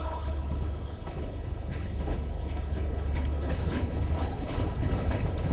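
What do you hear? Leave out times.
Train running on the rails, heard from an open coach door or window.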